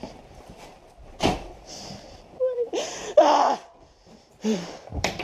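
Household things being thrown and knocked about in a cluttered room: a few sharp thumps and bangs, with rustling in between and a quick cluster of knocks near the end.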